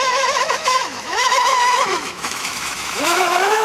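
Mean Machine 1717 RC boat's electric motor whining under power on a 6S LiPo pack. Its pitch wavers and dips twice, then climbs about three seconds in and holds steady.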